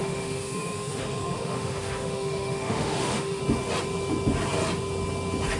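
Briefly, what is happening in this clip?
Cylinder vacuum cleaner running with a steady motor whine while carpeted stairs are vacuumed, with occasional short knocks and bumps.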